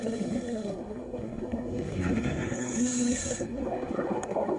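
Scuba regulator breathing underwater: two hissing breaths in, one at the start and one just past the middle, over a steady low bubbling rumble of exhaled air.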